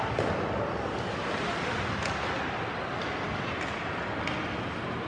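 Ice hockey arena during play: a steady wash of rink and crowd noise with a few sharp clacks of sticks and puck on the ice.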